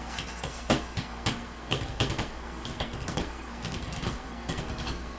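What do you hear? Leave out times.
Typing on a computer keyboard.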